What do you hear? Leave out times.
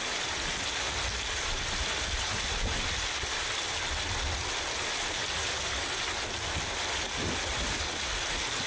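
Steady hiss of a car driving through rain on a wet road, the rain and the tyres' spray heard from inside the car by its side window.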